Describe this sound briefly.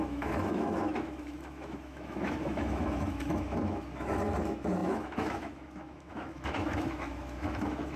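Tracked excavator's diesel engine running steadily under load as the bucket digs and scrapes at a rock face, with irregular cracks, knocks and clatter of rock and rubble breaking loose.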